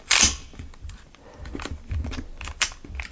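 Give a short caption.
Airsoft CO2 1911 pistol being stripped down by hand.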